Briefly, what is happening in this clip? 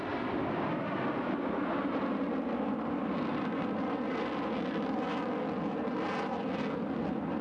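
F-15 Eagle's twin Pratt & Whitney turbofans roaring at full afterburner power as the jet passes low and climbs away.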